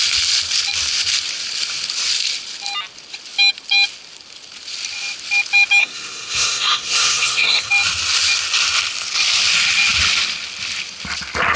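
Dry fallen leaves and soil rustling and scraping as a hole is dug and sifted by hand, with runs of short repeated beeps from a metal detector signalling a target in the soil.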